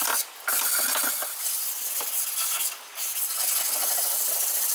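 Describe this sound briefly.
Scotch-Brite pad rubbing over the oiled surface of a teak sideboard, wiping off excess Osmo finish: a steady scratchy hiss dotted with small clicks.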